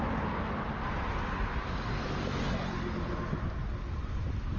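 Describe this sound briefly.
Main-road traffic going by: cars passing one after another.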